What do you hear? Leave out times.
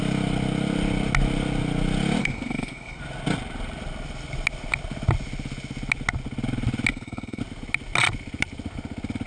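Enduro dirt bike engine running at low revs.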